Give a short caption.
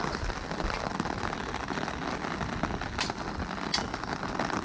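Rain falling on an umbrella held over the microphone: a steady dense crackle of drops.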